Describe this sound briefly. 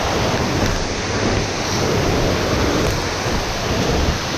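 Small waterfall spilling over a rock ledge into a pool: a steady rush of falling water.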